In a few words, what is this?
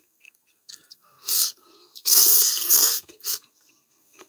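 slurping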